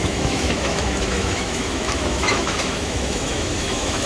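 Steady low rumble of a parked airliner's cabin and doorway air handling, with a few light clicks and knocks from passengers disembarking.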